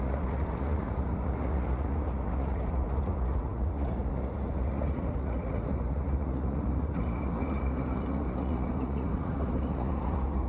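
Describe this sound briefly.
Steady wind rush and buffeting on the microphone of a moving bicycle, mixed with city traffic: cars running on a wet road.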